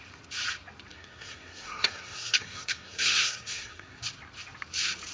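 Tennis play on a gritty court: one sharp racket-on-ball strike with a brief ring about one and a half seconds in, among several short scuffing swishes of shoes sliding on the court surface and scattered small ticks.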